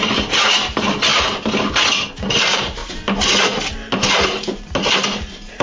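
Metal bench hand plane shaving the edge of a wooden board, in a quick run of strokes about one every half second.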